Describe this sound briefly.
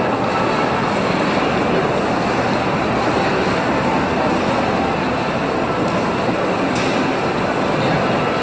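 Steady, even hubbub of a crowd of pedestrians and their voices echoing under a covered shopping arcade roof, with no single sound standing out.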